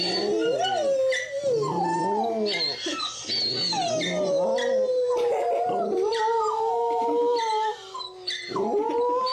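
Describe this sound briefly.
Dachshund howling.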